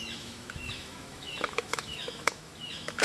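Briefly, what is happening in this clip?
Small birds chirping over and over in short, high, downward-sliding notes, with a few sharp clicks in between.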